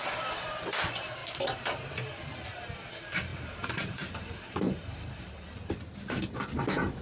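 Light clicks and knocks of aluminium frame profiles and small screws being handled on a workbench, about a dozen scattered impacts with short pauses between them.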